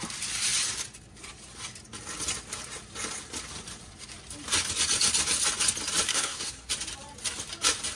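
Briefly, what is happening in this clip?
Kitchen knife cutting and scraping along a whole striped bass as it is filleted, with the aluminium foil under the fish crinkling and rustling.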